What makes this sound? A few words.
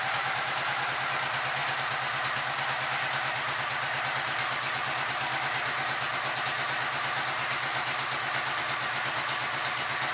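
motorcycle engine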